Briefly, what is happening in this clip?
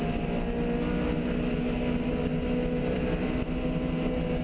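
Car engine under load on a race track, heard from inside the cabin over a steady low road rumble.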